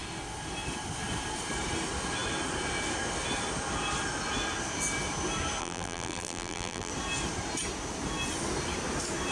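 A Siemens 3000-series electric multiple unit running past a station platform at speed: a steady rush of wheels on rail that grows louder as the train draws level. Thin high steady squealing tones sit over the rush, and a few sharp clicks of wheels over rail joints come in the second half.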